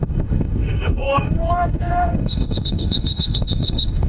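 A referee's pea whistle blown about two and a half seconds in, a high trilled blast lasting about a second and a half, likely stopping the play. Before it, voices shout, over a steady low rumble of wind on the microphone.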